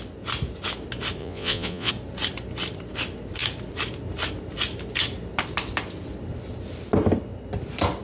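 Wooden pepper mill grinding black pepper: a steady run of dry ratcheting clicks, about three a second, followed near the end by two louder knocks.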